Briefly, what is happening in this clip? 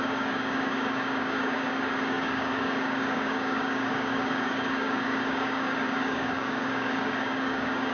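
850 W La Germania vacuum cleaner running steadily with a constant whine.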